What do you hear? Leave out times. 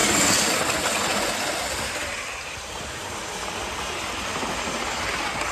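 Hornby APT model train, newly fitted with a ringfield replacement motor, running around the track.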